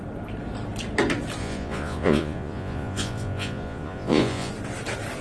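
A person chewing a mouthful of spicy instant noodles: a few short wet mouth sounds spaced about a second apart, the loudest near the end, over a faint steady hum.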